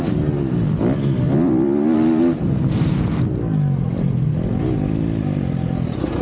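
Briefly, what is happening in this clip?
MX2 motocross bike engine at racing speed, heard from the rider's helmet. The pitch climbs and drops back again and again as the rider works the throttle.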